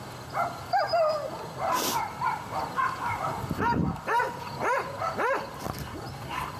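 Dogs barking at play, a couple of barks early on, then a run of about four barks roughly half a second apart.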